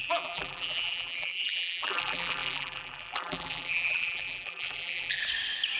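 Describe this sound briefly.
Badminton rally.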